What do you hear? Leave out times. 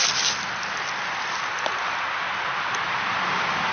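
Dry leaf litter and twigs on a forest floor rustling and crackling under footsteps and handling, in irregular bursts separated by quieter stretches.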